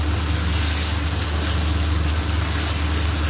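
Chicken pieces sizzling steadily as they fry in oil and masala in a nonstick karahi, at the browning (bhuna) stage where the oil starts to separate. A steady low hum runs underneath.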